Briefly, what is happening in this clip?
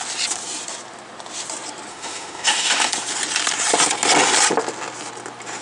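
Paper instruction booklets being handled and their pages turned.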